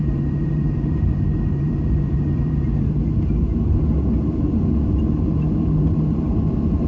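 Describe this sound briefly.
Boeing 737-800's CFM56-7B jet engines at taxi idle heard from inside the cabin, a steady drone with a low hum, as the airliner taxis after landing.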